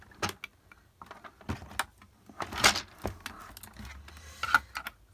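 Hard plastic toy-playset parts being handled and pushed together while a piece is fitted: scattered clicks, knocks and rattles, the loudest about two and a half seconds in.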